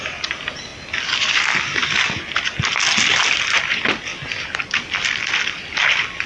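Footsteps and the irregular rustle and crackle of leaves and dry corn stalks brushing past while someone walks through a garden, with scattered sharp crunches.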